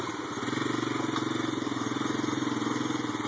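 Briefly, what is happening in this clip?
Honda Big Red three-wheeler's single-cylinder four-stroke engine running steadily under load as it pulls a heavy boat trailer, its note dipping briefly a few times.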